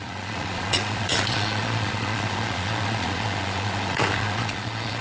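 Metal spoon clinking against a stainless steel pot while stirring vegetable soup: a few sharp clinks about a second in and one louder clink near the end, over a steady low hum.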